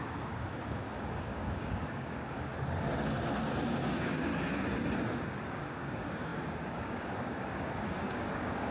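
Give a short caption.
City street traffic noise.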